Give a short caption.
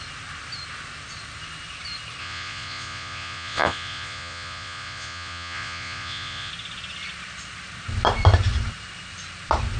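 Croquet mallet striking the ball at a hoop in deliberately faulty shots.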